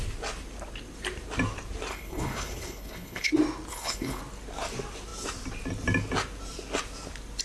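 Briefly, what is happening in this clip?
Close-miked eating sounds: a person chewing and biting mouthfuls of mutton curry and rice eaten by hand, with many short, irregular wet mouth clicks and smacks.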